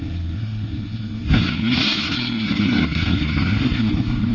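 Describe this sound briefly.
Ford Explorer's engine exhaling through a Spintech 2.5-inch X-pipe and dual Spintech Super Pro Street mufflers. It idles steadily and is revved up and let fall back to idle several times: a short rev, two longer ones.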